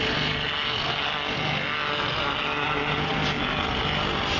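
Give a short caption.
Crane engine running steadily under load while it holds and lowers a suspended sculpture, an even engine sound with no change in pitch.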